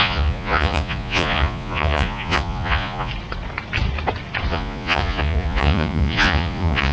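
Footsteps crunching on a gravel path: irregular sharp crunches, several a second, over a steady low rumble.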